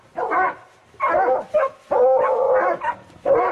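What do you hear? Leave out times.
Hunting hounds baying, in runs of repeated ringing bays broken by short pauses, as they work a scent among rocks.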